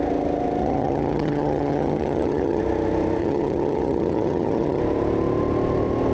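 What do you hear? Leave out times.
Go-kart's small petrol engine running under load, heard onboard. Its pitch drops and climbs again several times as the kart slows for corners and accelerates out.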